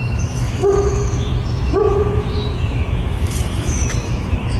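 A rooster gives two short clucks about a second apart, with small birds chirping faintly in the background.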